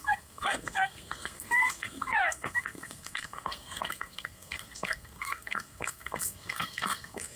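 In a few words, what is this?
puppy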